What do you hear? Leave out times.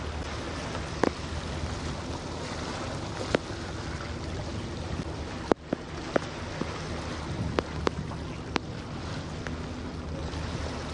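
Waterside ambience: wind on the microphone and washing water, over a steady low engine hum from boat traffic. A few sharp clicks or knocks are scattered through it.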